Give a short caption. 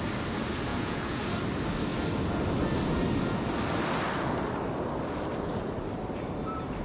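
Sea surf breaking and washing up the shore, with wind buffeting the microphone.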